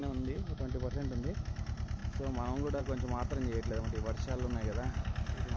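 An engine running steadily with a fast, even low beat, under a man's talk; most likely the engine driving the orchard sprayer.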